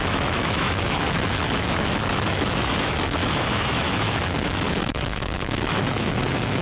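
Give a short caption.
Offshore racing powerboat's engines running at speed, a loud steady drone heard on board with wind rushing over the microphone.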